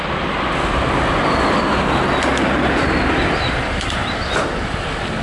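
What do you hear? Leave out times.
A vehicle going past.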